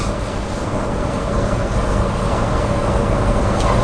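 Steady low rumble with a faint, even hum underneath: continuous room background noise, with no distinct events.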